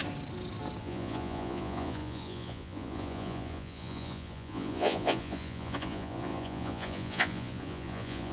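Domestic cat purring steadily and low, close up, with a few light clicks.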